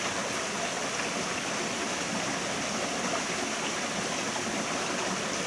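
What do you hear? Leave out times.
Mountain stream water running steadily over rocks.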